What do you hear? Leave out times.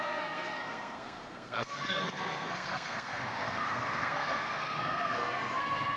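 Basketball gym sound: players and spectators calling out and chattering, echoing in the arena.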